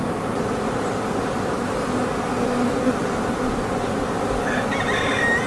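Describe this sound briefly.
A honey bee colony buzzing: the steady, dense hum of many worker bees at a Flow Hive super's viewing window, the sound of a strong, populous colony.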